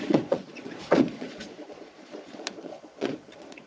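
Hands working under a boat's deck panel: scattered light knocks and clicks, with a sharper knock about a second in.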